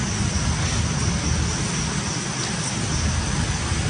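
Steady high-pitched insect chirring, one unbroken tone, over a low rumble.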